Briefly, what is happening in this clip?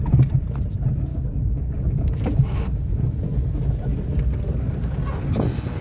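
Low rumble of a car driving along a rough dirt track, heard from inside the cabin, with a few faint knocks.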